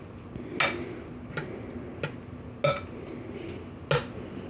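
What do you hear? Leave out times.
Utensil clinking and knocking against a bowl while mixing pasta salad.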